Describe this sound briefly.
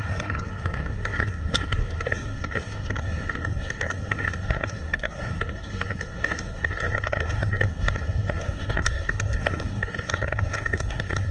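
Wind and road noise on an action camera riding along on a bicycle: a steady low rumble with scattered light ticks.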